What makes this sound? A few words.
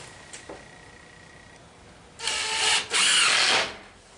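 cordless drill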